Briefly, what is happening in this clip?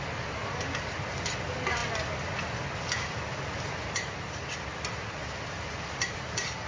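A metal spatula stirs and scrapes chopped chicken gizzards sautéing in a stainless-steel pot, with a steady sizzle.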